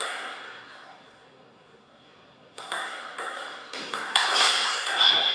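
Table tennis ball clicking off paddles and table: two sharp knocks at the start, then from about halfway a rally of quick clicks, two to three a second, growing louder.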